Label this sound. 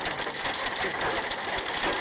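vehicle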